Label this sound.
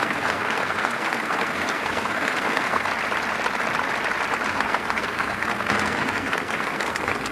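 crowd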